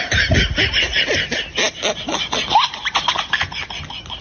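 A Shiba Inu dog and a black cat tussling on bedding: rapid scratching and rustling, with a few short squeaky calls scattered through it.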